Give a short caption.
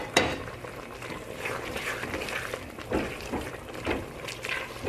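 Tongs tossing spaghetti carbonara in an enamelled pot: wet stirring of the pasta in its sauce with many short taps and scrapes of the tongs against the pot.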